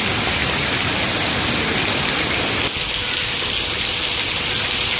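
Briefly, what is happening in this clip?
Heavy rain pelting and splashing into a muddy puddle, a dense steady hiss.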